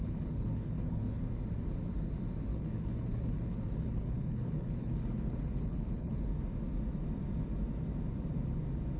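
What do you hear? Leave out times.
Airbus A320 cabin noise while taxiing: a steady low rumble and hum from the engines and airframe, with a faint steady whine above it.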